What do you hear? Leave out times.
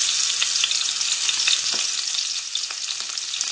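Chopped onions sizzling as they hit hot oil in a wok.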